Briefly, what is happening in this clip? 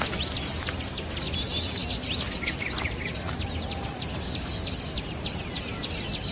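Birds chirping: many short, quick calls, some with small pitch slides, over a low steady rumble.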